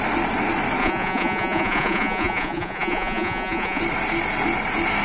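Diesel engine of a Mitsubishi Fuso dump truck running steadily, heard at the open engine bay with the cab tilted forward.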